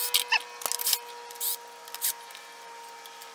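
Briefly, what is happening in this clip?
A cordless drill-driver backs out clutch spring bolts in short runs, among sharp metal clicks of bolts and springs being lifted off the clutch.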